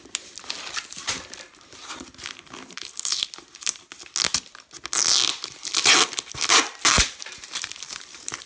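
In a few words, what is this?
plastic wrap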